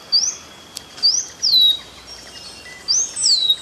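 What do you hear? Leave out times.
Hummingbird calls: many short, high, thin chirps that sweep downward, coming in quick clusters of a few at a time, with a few sharp clicks among them.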